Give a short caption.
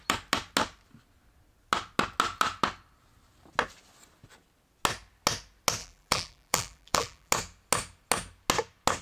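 Hand tools working timber boards: runs of quick, even strokes broken by short pauses.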